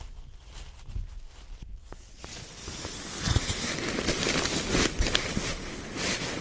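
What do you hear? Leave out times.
Crinkling and rustling of a Zpacks Duplex tent's Dyneema fabric and a sleeping bag as someone moves about and handles the tent door, with small irregular clicks.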